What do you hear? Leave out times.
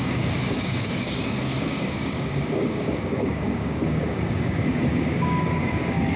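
CrossCountry HST moving along the platform.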